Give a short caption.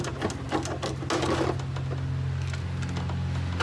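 Irregular clicks, taps and rattles of small screws and a hand hex driver working on a plastic RC car body and splitter as screws are fitted, over a steady low hum.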